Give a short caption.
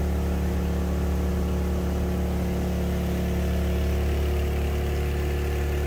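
2011 Mokai motorized kayak's single-cylinder four-stroke engine running steadily under way.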